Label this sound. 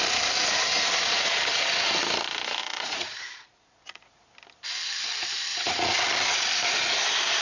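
rotary cutter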